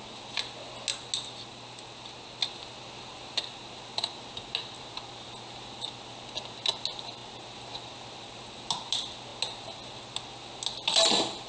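Sharp plastic clicks and scrapes as a power bank's snap-together casing is pried open with a thin tool, with a louder crack and rustle about three quarters of the way in as the casing comes apart.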